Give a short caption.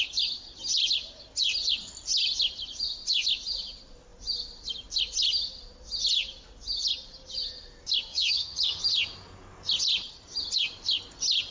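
Small birds chirping.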